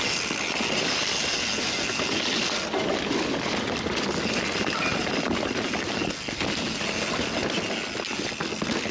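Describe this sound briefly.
Mountain bike ridden fast down a rough dirt trail: a steady rush of tyre and air noise with constant rattling and sharp clicking knocks from the bike over the bumps.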